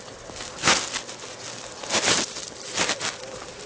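Handheld radio scanner being worked into a tight-fitting canvas holster with a thick clear plastic front: a single sharp click about a second in, then short scraping and crinkling handling noises.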